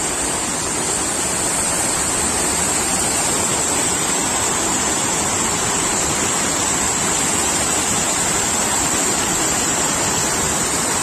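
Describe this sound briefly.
River water rushing steadily over rocks and down a stone channel, a continuous even rush of falling water.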